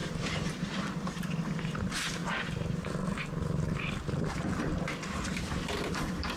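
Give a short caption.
Black-and-white tuxedo kitten purring faintly and steadily.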